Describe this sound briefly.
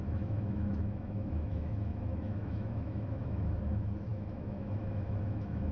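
Siemens Combino tram running, with a steady rumble.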